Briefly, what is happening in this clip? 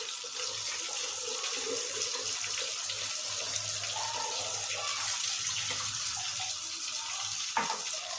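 Steady hiss of water freshly added to a hot pan of fried beef koftas and masala, with a few faint clicks.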